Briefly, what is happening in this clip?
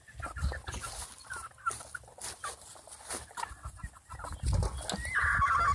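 Cornish Cross meat chickens calling as they feed.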